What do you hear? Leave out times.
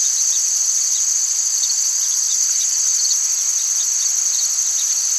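Crickets chirring: a steady, high-pitched trill that does not let up.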